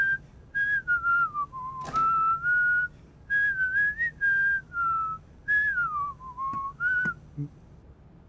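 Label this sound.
whistling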